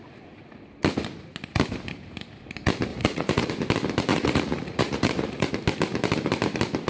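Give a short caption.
Fireworks display: a rapid, unbroken string of bangs from aerial shells bursting overhead.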